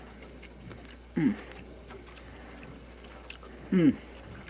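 A man humming 'mmm' twice with his mouth closed while chewing food, each a short hum falling in pitch, about one and a half seconds in and again about four seconds in, over a steady low hum.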